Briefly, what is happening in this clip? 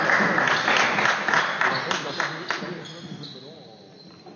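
Basketball game sounds echoing in a large gym: a ball bouncing, shoes on the court and players' voices calling out.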